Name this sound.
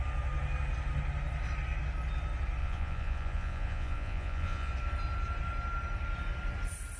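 diesel locomotive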